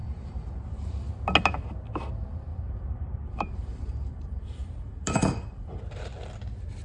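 Tools being handled against a PVC door-jamb repair piece: a sharp clatter about a second in, a couple of light taps, and another clatter about five seconds in.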